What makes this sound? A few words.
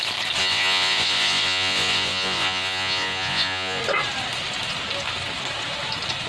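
frying food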